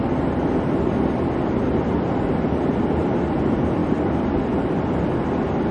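Steady, even rumbling roar of a distant jet airliner's engines in flight.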